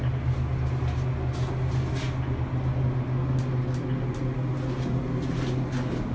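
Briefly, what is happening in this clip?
Westinghouse traction elevator car travelling upward, heard from inside the cab as a steady low hum.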